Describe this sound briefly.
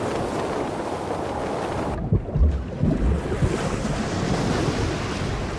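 Rushing wash of ocean surf with wind.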